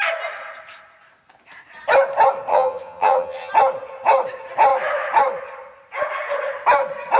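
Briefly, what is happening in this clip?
A dog barking repeatedly.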